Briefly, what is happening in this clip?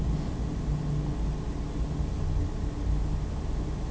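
Steady low rumble of background machine or room noise.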